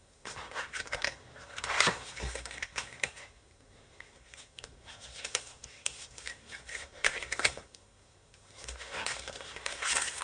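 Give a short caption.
Clear plastic sleeves and craft-die packaging being handled and packed away, rustling and crinkling, with many small irregular clicks and taps.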